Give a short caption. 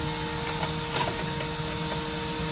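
Metal mounting sleeve for a car stereo head unit being slid into the dash opening.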